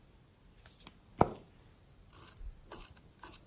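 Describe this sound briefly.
Soft modelling clay being peeled out of a plastic tray and pulled apart by hand, giving a run of sharp crackles and small tearing sounds.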